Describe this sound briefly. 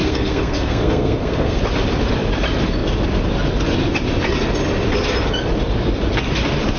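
Freight cars rolling past close by. Steel wheels click over the rails under a steady, continuous rumble, as boxcars give way to empty centerbeam flatcars.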